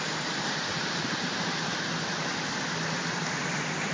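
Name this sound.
fountain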